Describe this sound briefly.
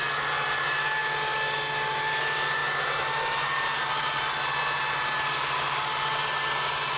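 Power drill spinning an abrasive disc against the metal lathe bed to clean and smooth its surface: a steady motor whine with a scrubbing noise.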